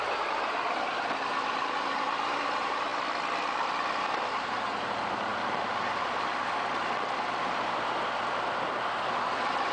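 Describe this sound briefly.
Vintage military truck heard from inside its cab while cruising at highway speed: a steady engine drone mixed with road noise.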